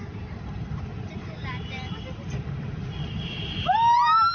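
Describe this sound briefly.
Steady low road and engine rumble inside a moving car's cabin.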